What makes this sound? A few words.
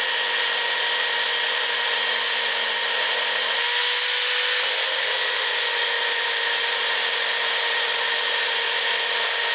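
electric drill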